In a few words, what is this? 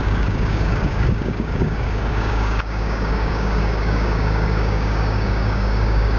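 vehicle engine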